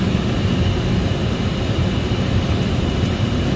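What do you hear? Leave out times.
Inside the cabin of an Embraer E190 airliner, its two GE CF34 turbofan engines running: a steady low rumble with a few faint steady whining tones above it, level throughout.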